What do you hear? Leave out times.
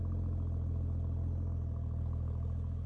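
Car engine idling with its muffler removed, a steady, loud low exhaust drone at the tailpipe.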